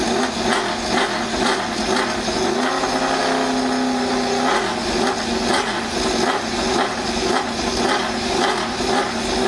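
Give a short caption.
Suzuki MotoGP bike's inline-four racing engine being started on a roller starter under the rear wheel: a rising whine as it spins up and catches.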